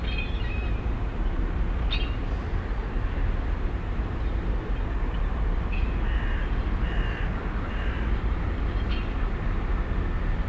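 Steady low rumble of the large passenger-and-vehicle ferry's engines as the ship passes close by. Several short bird calls sound above it, about half a second in and again five and a half to seven and a half seconds in.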